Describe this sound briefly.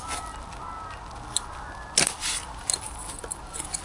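Folding camp stool being assembled: its metal legs are slotted and clicked into the seat frame, giving scattered light clicks and rattles.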